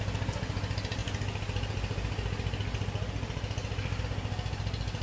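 Car engine idling, heard from inside the cabin: a steady low hum with a quick, even pulse.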